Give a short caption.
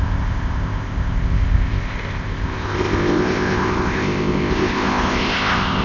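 Steady road-traffic rumble.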